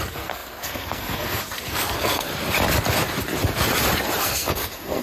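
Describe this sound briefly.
Irregular rustling and scraping, like gear being handled or steps in snow.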